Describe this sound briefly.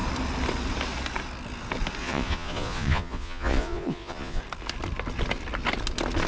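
Mountain bike rolling down a dirt trail: tyres on dirt and stones with constant rattles and knocks from the bike over bumps, and wind buffeting the microphone.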